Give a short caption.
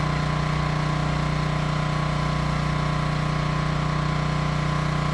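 Small engine of a 27-ton log splitter running steadily at speed.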